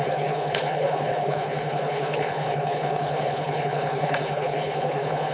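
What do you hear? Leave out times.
Steady electrical hum and whir from a running electric fan and a solar power setup, with a low buzz and a higher steady tone. A few faint taps come from molasses balls and a knife being handled on a plastic container lid.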